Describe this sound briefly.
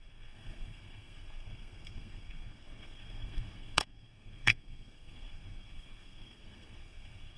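Mountain bike descending rocky dirt singletrack: wind rumble on the microphone and a steady rattle from the trail.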